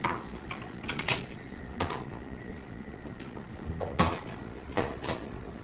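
Silicone spatula stirring a tomato sauce in a nonstick pan, giving irregular light clicks and taps against the pan, about half a dozen.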